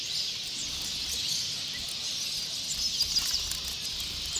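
A chorus of many caged small birds, finches among them, chirping and twittering all at once in a steady high-pitched din. A low rumble swells under it about three seconds in.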